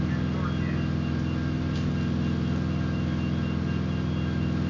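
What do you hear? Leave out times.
Fire truck's diesel engine running steadily at constant speed, a deep hum with several steady tones.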